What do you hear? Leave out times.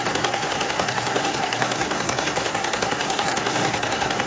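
Richpeace roll-to-roll computerized embroidery machine stitching at speed: a rapid, even clatter of needle strokes over a steady whine.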